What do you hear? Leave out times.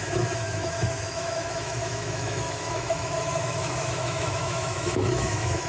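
Handheld electric mixer running steadily, its beaters churning through thick cake batter in a bowl and knocking against the bowl now and then.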